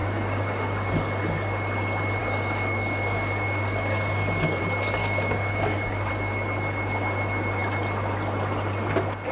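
Water pouring steadily from a plastic bucket into a glass aquarium, stopping just before the end, over a constant low hum.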